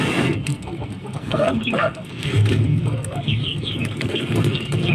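Chickens clucking, with repeated short high-pitched peeps.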